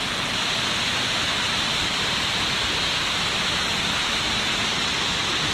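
Waterfall: the steady, unbroken rush of falling water.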